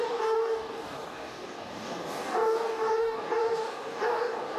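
A dog whining in repeated flat-pitched cries, each about half a second long, several in quick succession, over the hubbub of a crowd.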